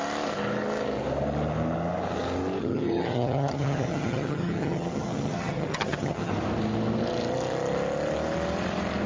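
Several modified cars' engines and exhausts running and revving as they drive past, their notes rising and falling and overlapping. There are a couple of brief sharp cracks around three and a half and five and a half seconds in.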